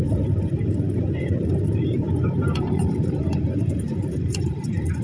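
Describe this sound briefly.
Steady low road and engine rumble of a car moving at speed, heard from inside the cabin.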